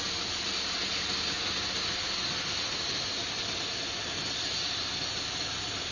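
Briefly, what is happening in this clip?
Steady workshop machinery noise: an even hiss with a low hum underneath. It starts just after a brief dropout.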